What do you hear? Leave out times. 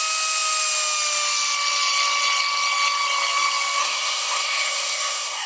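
Angle grinder driving an Arbortech TURBOShaft, a shaft with two carbide teeth at its tip, running at full speed with a steady high whine while it bores a hole into a log.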